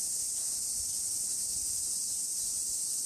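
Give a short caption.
Steady high-pitched drone of a summer insect chorus, unbroken and even throughout, with a few faint ticks underneath.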